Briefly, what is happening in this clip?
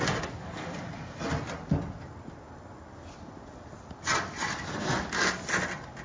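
Handling noises around a Cessna lower cowl fairing on a concrete floor.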